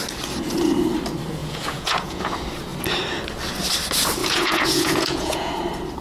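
Paper pages of a Quran being leafed through: scattered crisp page-turn rustles, the sharpest about two seconds in and a cluster of them around five seconds in.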